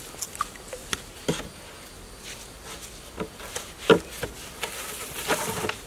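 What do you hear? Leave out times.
Scattered knocks, clicks and rustles of bamboo poles being handled and lashed together with a cord.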